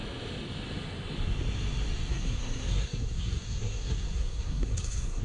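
Welding arc running steadily on a steel workpiece, with a low rumble under it; the noise grows louder about a second in.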